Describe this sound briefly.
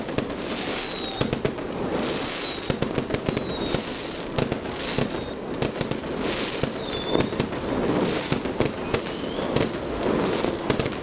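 New Year fireworks: aerial shells and firecrackers bursting in a steady stream of sharp bangs and crackle.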